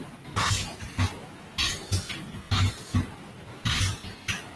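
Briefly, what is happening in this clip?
Computer keyboard keys being typed.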